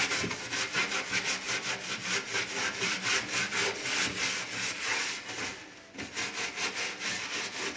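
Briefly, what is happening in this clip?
Quick back-and-forth hand scrubbing inside a small electric countertop oven, as grime is worked off its lower edge.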